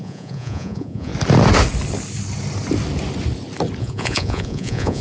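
Small waves lapping against a kayak hull, with a louder splash about a second in and a sharp knock a little after the middle.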